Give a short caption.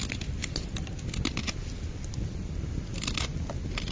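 Ahti Vaara puukko knife whittling a wooden stick: quiet, short crisp slicing and scraping strokes as shavings come off the wood, at irregular intervals.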